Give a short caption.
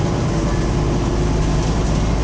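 Scania N230UD double-decker bus on the move, heard from the upper deck: the five-cylinder diesel's steady drone and road noise.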